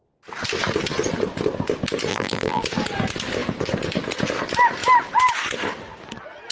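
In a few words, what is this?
gunfire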